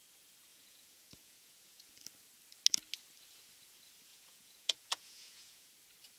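A few sharp clicks and taps in a quiet car cabin: a single click, then a quick cluster about three seconds in that holds the loudest one, then a close pair of clicks about five seconds in. No motor is heard.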